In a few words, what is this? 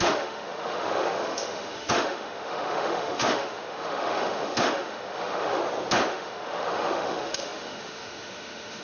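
pistol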